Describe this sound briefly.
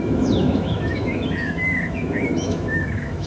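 Airplane passing overhead, a loud steady low rumble with a drone of several low tones that swells at times. Small birds chirp and call over it throughout.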